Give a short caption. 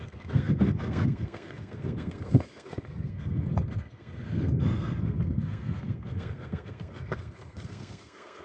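Electric unicycle riding over a rough dirt and stone trail.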